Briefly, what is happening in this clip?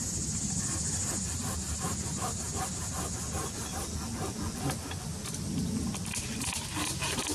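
A steady, high-pitched drone of insects.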